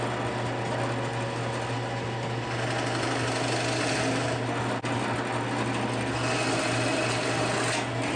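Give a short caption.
Drill press running, its Forstner bit boring a hole in a wooden board under a steady motor hum.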